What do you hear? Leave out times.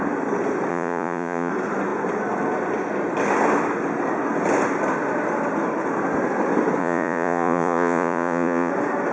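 Steady street din of a busy pedestrian crossing: the murmur of a large crowd's voices over a continuous low rumble of city traffic and trains.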